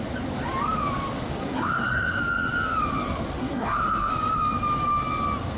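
Steady rush of splashing water, with people's voices crying out over it three times: a short rising cry, then two long held yells of about a second and a half each.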